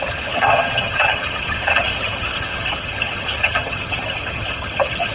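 Water hissing along a Laser 4000 sailing dinghy's hull as it moves under sail, with about six short, sharp slaps and knocks scattered over the steady hiss, the loudest about a second in.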